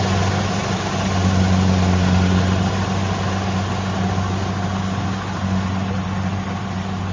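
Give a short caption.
Kubota combine harvester's diesel engine running steadily under load as it cuts rice, a low hum with machinery noise above it, fading gradually as the machine moves away.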